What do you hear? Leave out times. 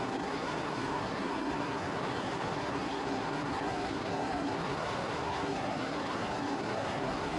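Fast, shallow stream rushing over rocks in small whitewater rapids: a steady, even rush of water.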